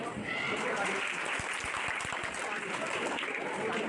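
Audience applauding, the clapping building about half a second in, with a few low thumps near the middle.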